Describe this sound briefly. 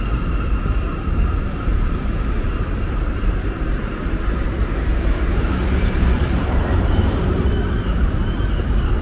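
A flock of gulls calling over and over in loud, rapid squawking series.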